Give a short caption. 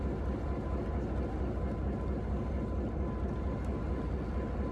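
Canadian-built diesel-electric locomotive No. 592 idling close by.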